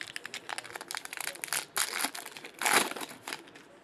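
Foil trading-card pack wrapper being handled and torn open: a dense run of sharp crinkling crackles, loudest about two and three seconds in.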